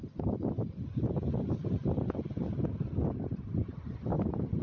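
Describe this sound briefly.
Steady noise of a vehicle driving down a winding hill road, engine and road noise heard from on board.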